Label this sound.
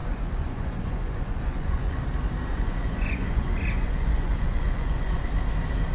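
diesel locomotive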